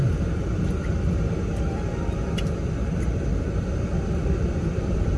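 Steady low rumble inside a car's cabin, with a faint click about two and a half seconds in.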